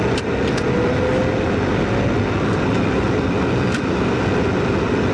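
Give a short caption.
Steady road and engine noise inside a moving car's cabin.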